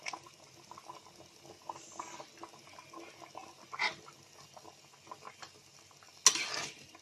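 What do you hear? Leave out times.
Fish-head curry in coconut-milk broth simmering in a wok, with many small bubbling pops.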